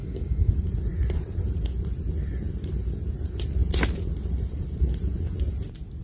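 Wood fire of thin sticks burning in a mud cooking stove, crackling with scattered sharp pops over a steady low rumble; the loudest pop comes about halfway through.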